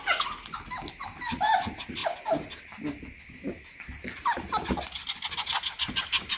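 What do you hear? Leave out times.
F1B cockapoo puppies panting while their claws click and scrabble quickly on a hardwood floor as they run and jump up.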